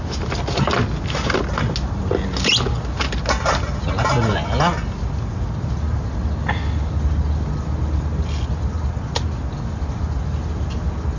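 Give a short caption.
Garden scissors snipping lettuce leaves and stems, with scattered sharp clicks and rustling of the leaves over a steady low rumble.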